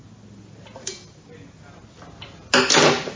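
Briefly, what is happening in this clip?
Small metal hand tools clinking and clattering as they are handled at an engine stand.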